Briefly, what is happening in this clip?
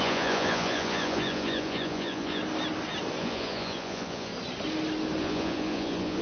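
Sea surf.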